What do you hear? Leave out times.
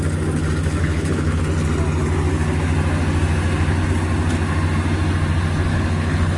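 Kubota DC35 rice combine harvester running steadily while cutting and threshing, a continuous low engine drone.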